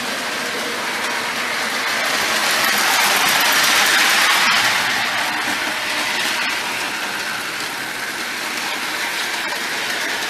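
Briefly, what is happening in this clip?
Marx No. 666 toy steam locomotive pulling its cars around tinplate O-27 three-rail track: a steady whirring rattle of the electric motor and wheels on the metal rails.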